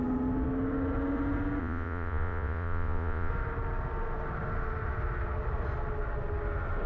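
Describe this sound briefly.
Nanrobot LS7+ electric scooter's hub motors whining while riding at speed.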